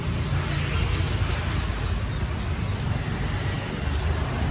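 A motor vehicle running steadily, a constant low rumble with road noise.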